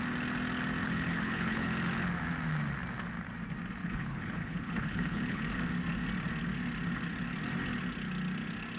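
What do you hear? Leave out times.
Off-road race buggy's engine running hard at high revs, its pitch sliding down and climbing again several times as the throttle is eased and reopened. A dense rushing noise runs under the engine throughout.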